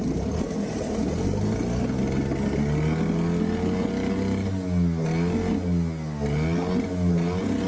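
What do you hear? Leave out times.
Small Yamaha 3 hp outboard motor running, revved up and down in several quick swells.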